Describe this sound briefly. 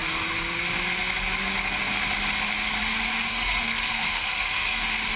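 Motorcycle engine running at speed under heavy wind rush on the microphone, its pitch sliding up and down through the corners.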